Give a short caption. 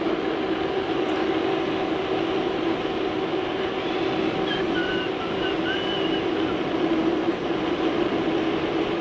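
Mountain bike rolling quickly on asphalt: a steady drone of knobby tyres humming on the road, mixed with wind on the microphone.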